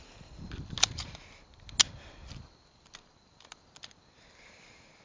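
Two .22 LR pistol shots about a second apart, fired from a Glock with an Advantage Arms .22 conversion kit, followed by a few faint clicks.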